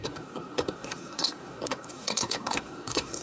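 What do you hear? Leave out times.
Steel hand tools clinking and knocking against a metal needle nozzle clamped in a bench vise as it is worked loose with a spanner and pliers: many sharp metallic clicks and clatters, some louder knocks, over a faint steady hum.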